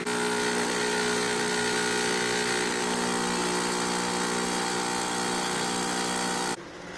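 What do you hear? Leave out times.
Espresso machine's pump running as a shot is pulled.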